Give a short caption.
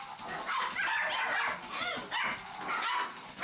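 Six-week-old border collie puppies yapping.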